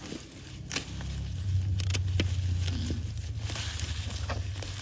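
Garden pruning shears snipping through old strawberry leaves and runners: a few sharp clicks, three or four in quick succession about one to two and a half seconds in. Under them, a steady low rumble grows louder after the first second and a half.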